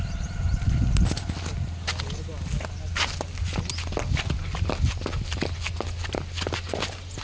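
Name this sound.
motorcycle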